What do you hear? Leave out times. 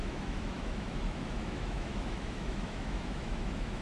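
Steady, unbroken rushing of falling water from a nearby waterfall or stream, heaviest in the low end.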